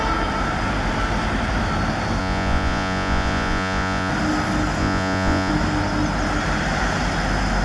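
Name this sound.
diesel locomotive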